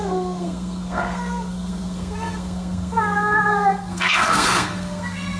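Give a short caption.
Stray cat yowling and meowing in a series of drawn-out calls, several sliding down in pitch. This is the hostile crying of one cat at another.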